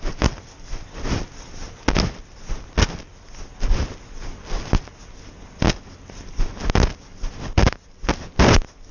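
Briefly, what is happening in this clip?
Chest-mounted GoPro knocking and rubbing against the walking cat with each stride.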